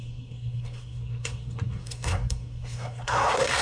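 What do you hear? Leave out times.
A few light clicks and taps.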